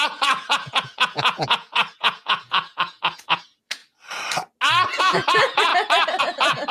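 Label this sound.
laughter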